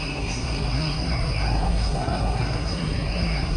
Tambon Hang Dong, Amphoe Hot, Chang Wat Chiang Mai, Thailand - Vögel Grillen Zikaden morgens Chom Thong bei Puh Anna
Crickets, cicadas and birds very early in the morning around the pond at Puh Annas guesthouse. A very soft atmosphere, slowly getting more lively.